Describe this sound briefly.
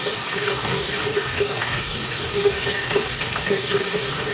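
Chicken broth pouring in a steady stream from a carton into the stainless steel inner pot of an Instant Pot pressure cooker.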